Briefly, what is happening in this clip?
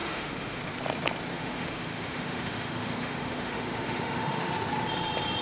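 Steady hiss of rain and a road bike's tyres on a wet road, with scattered ticks of raindrops striking the camera.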